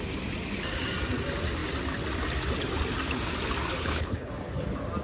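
Steady rush of water from an outdoor plaza fountain, with low wind rumble on the microphone. About four seconds in it cuts to a quieter outdoor ambience.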